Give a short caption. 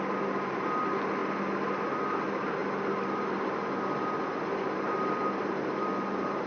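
A vehicle's reversing alarm beeping over and over at a high pitch, above a steady mechanical hum and rumble.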